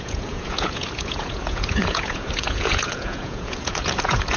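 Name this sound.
pouring water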